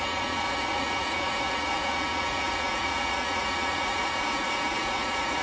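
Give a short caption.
Electric hot air gun running steadily on its low heat setting: a steady fan-motor whine over a rush of air.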